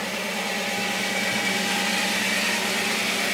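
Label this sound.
machinery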